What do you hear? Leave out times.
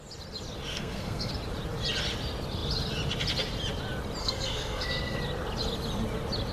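Birds chirping and whistling over a steady outdoor background noise.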